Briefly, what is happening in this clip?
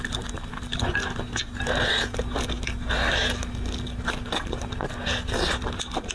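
A person gnawing and chewing on braised beef bone sections and their marrow: a dense, irregular run of clicks, smacks and crunches, over a faint steady hum.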